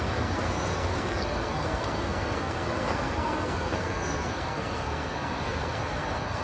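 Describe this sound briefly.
Freight cars of a long CSX freight train rolling across a steel truss railroad bridge overhead: a steady rumble of wheels on rail and steel that slowly fades.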